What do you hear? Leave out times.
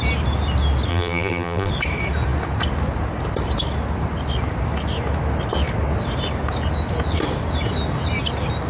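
Small birds chirping over a steady low outdoor rumble.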